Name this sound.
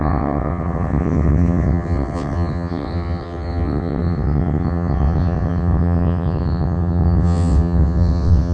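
birds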